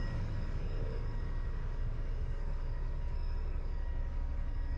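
Fishing boat's engine running steadily, a constant low rumble with a faint steady whine above it, heard inside the wheelhouse.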